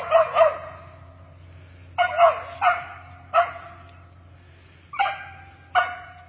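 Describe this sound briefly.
Cur dog barking treed at a fox squirrel up a tree, a chop bark in ragged bursts of one to four barks, about fourteen in all.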